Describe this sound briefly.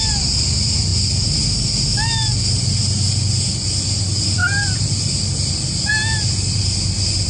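A cat meowing again and again.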